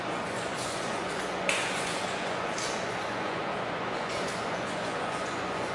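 Steady room hum and hiss with a few short, sharp clicks scattered through; the loudest click comes a little under two seconds in.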